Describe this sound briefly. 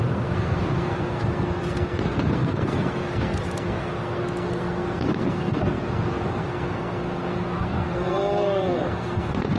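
Starmine fireworks, rapid-fire aerial shells bursting over the sea.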